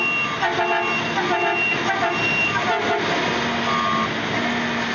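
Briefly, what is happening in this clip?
Harsco maintenance-of-way track machines rolling past with their diesel engines running, a steady hum under it all.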